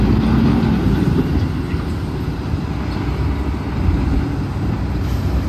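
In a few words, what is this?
dump truck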